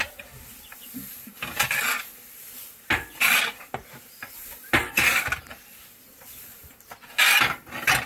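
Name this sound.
utensil on cookware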